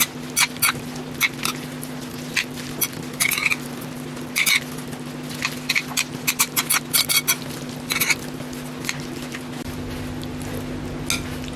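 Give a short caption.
Metal chopsticks clicking and scraping against a ceramic bowl as instant noodles are tossed with sauce: a string of irregular sharp clicks, over a faint steady hum.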